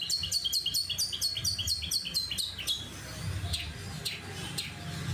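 Long-tailed shrike (cendet) singing a fast roll of sparrow-like fighting chirps, about eight quick falling notes a second. About three seconds in it eases to sparser chirps.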